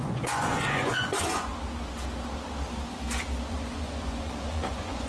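Two short bursts of clattering and rustling as food, foil and dishes are handled at the grills, then a steady low hum with a few faint clicks.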